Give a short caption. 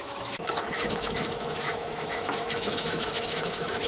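Steel-wool scourer scrubbing soapy, greasy ceramic tiles by hand: a rough, rasping scrub of many short strokes.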